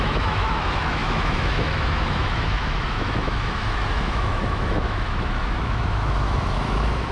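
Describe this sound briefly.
A motor scooter riding through town traffic: steady engine and road noise mixed with a heavy wind rumble on the microphone.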